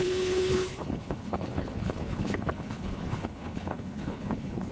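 Steam whistle of a Sri Lanka Railways B1A steam locomotive sounding one steady blast that cuts off about a second in. After it, the locomotive runs on, heard from its tender, with a steady rumble and irregular clicks and rattles from the track and the tender.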